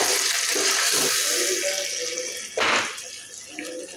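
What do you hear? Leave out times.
Potato and cauliflower frying with a steady sizzle in a metal wok, with a couple of light spoon taps.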